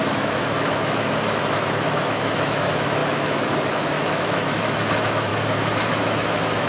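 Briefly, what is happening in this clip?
Heavy diesel engine running steadily: a low, even hum under a wide wash of machinery noise.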